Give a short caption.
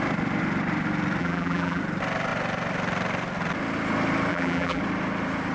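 Engine of a Cinam Mouflon articulated tracked tractor running steadily, its pitch shifting up and down in steps a few times.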